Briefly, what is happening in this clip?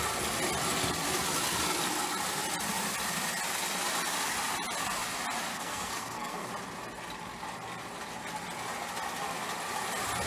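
Marx tinplate electric toy train running on three-rail tin track: steady motor whir and wheel rattle on the tin rails, swelling and fading as the train goes around the loop.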